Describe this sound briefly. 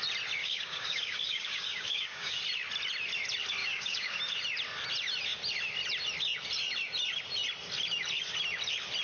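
Common mynas fighting on the ground, giving a continuous stream of rapid, overlapping high calls and squawks.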